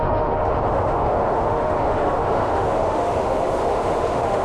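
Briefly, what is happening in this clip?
Steady low rumbling noise.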